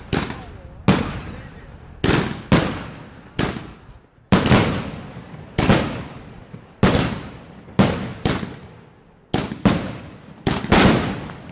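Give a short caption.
Two Klasek DumBum Big 36-shot, 50 mm firework cakes firing together.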